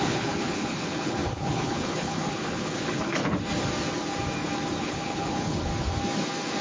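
Airliner wing spoiler panels retracting under hydraulic power: a steady, loud rushing mechanical noise with a faint hum and a couple of light clicks, cutting off abruptly near the end.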